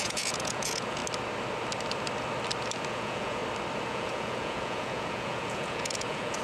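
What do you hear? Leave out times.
Steady fan-like hiss with a faint hum from workbench equipment, over scattered small clicks and taps of a gloved hand handling an iPad mini.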